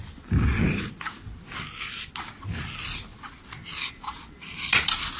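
Scissors snipping through a sheet of rubber inner tube in a series of short cuts, about one every half second to second. A sharp click about four and a half seconds in is the loudest sound.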